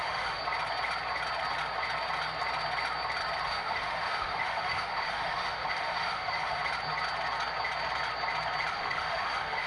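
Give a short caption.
Model railway turntable's drive motor and gearing whirring steadily as the bridge rotates, with a thin steady high whine over a fine mechanical rattle.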